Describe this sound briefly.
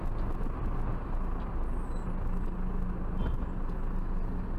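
Steady road and engine noise of a car driving in traffic, heard from inside the car.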